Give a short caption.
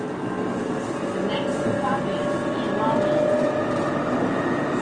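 Kintetsu 8800 series electric train with field-phase control running: its traction motors and gears whine, climbing steadily in pitch as the train accelerates.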